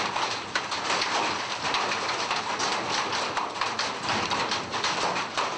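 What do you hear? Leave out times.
Large hailstones and heavy rain pounding down: a loud, steady clatter of countless separate impacts over the hiss of the rain.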